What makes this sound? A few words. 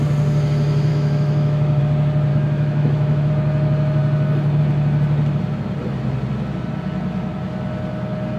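diesel railcar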